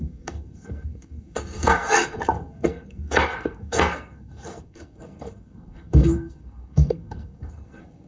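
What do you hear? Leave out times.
Chef's knife cutting fruit on a wooden chopping board: irregular sharp knocks of the blade striking the board, some in quick pairs and clusters.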